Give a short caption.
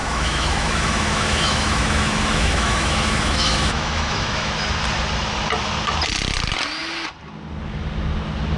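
Air drill turning a reamer through a bolt hole in a steel loader bracket. Its whine wavers in pitch under load over a hiss of exhaust air.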